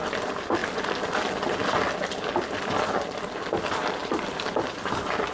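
Wooden spoon stirring diced apples cooking in a metal pot: irregular scrapes and knocks of the spoon against the pot, several a second, over a steady cooking hiss.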